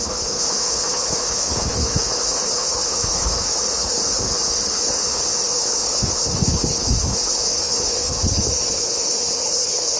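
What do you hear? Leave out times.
Steady, high-pitched chorus of insects, with a faint steady hum underneath.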